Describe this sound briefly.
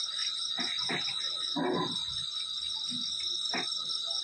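Night-time chorus of crickets and other insects: a steady high trill with a pulsing chirp above it. A few short sounds break through it.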